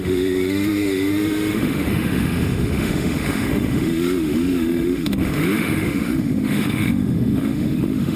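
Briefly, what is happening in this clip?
Racing minibike's single-cylinder four-stroke engine heard from a camera on the bike, loud throughout, its pitch repeatedly climbing as the rider opens the throttle and falling back as he rolls off and shifts.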